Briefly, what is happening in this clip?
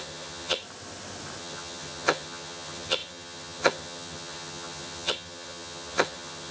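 Stylus tapping and clicking on a tablet screen while handwriting: eight short, sharp ticks at irregular intervals over a steady faint hiss.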